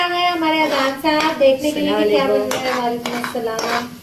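A child's voice talking.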